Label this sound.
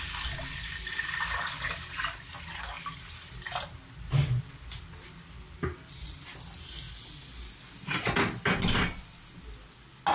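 kitchen pouring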